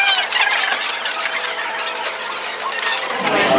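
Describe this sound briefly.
Busy din of shoppers in a crowded store.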